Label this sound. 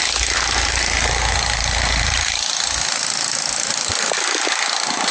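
snow shovel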